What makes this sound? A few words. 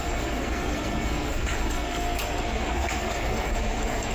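room tone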